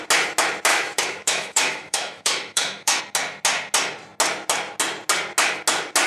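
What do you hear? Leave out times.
Hammer chipping slag off fresh arc welds on a steel door hinge.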